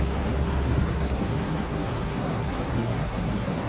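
Steady hiss of heavy rain falling, with a low rumble in the first second and a half.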